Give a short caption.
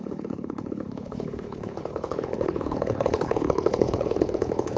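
Two-stroke chainsaw with a long bar bucking small logs.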